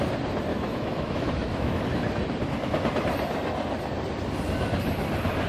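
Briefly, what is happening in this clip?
Loaded Norfolk Southern mixed freight train rolling past close by: a steady, loud rumble of steel wheels on the rails with a rhythmic clickety-clack as wheel sets cross the rail joints. The engine of the last locomotive fades out in the first moments.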